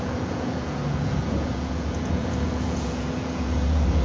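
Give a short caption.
Inside a Hannover TW6000 tram.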